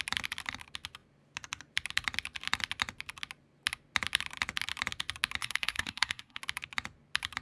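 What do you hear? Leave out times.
Fast touch-typing on a KBDFans Tofu60 2.0 60% mechanical keyboard built top-mount with an aluminium plate, plate foam only and lubed Built by Nim linear switches.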